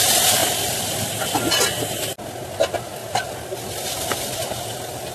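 Water hitting hot fried onion masala in a metal kadai: a sudden sizzle that dies down over about a second. A spatula then stirs and scrapes the pan with a few light clicks and taps.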